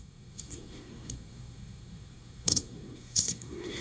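Pennies clinking against each other as they are slid off a stack and sorted by hand on a cloth towel: a handful of brief, faint clinks, spaced out with quiet between them.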